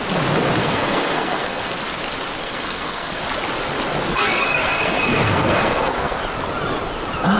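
Steady rain falling. A bright, steady high ringing tone starts suddenly about four seconds in and lasts under two seconds.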